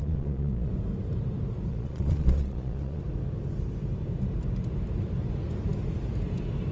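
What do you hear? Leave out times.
Car on the move, heard from inside the cabin: a steady low rumble of engine and road noise.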